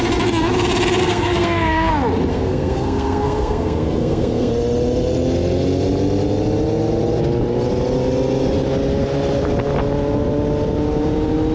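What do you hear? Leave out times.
Motorcycle engine heard from on board the moving bike, accelerating up through the gears.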